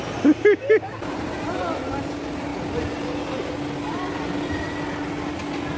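Three short, loud shrieks about half a second in, from people on a swinging pendulum amusement ride, over steady background noise. A steady hum starts just after them and carries on.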